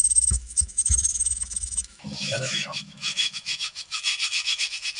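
Small wire brush scrubbing rust out of the eye of an antique Van Camp hewing hatchet's steel head: rapid back-and-forth scratching strokes, with a short pause about two seconds in before a faster run of strokes.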